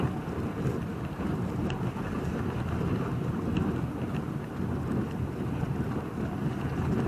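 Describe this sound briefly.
BMW roadster driving slowly along a rough town street.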